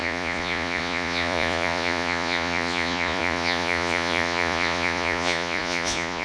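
Outdoor ambience with a fast, steady series of short falling chirps, about five a second, over a background hiss, with a few sharp clicks near the end.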